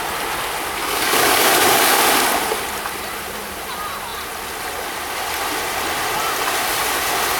大武崙澳仔漁村, Keelung City - On the coast
sound of the waves, On the coast
Zoom H2n MS+XY +Sptial Audio